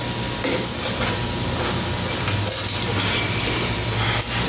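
A hand tool clinking against the steel of a machine vise as the stationary jaw's bolts are loosened from underneath: a few sharp, scattered metallic clicks and taps, one near the end with a brief high ring, over a steady low hum.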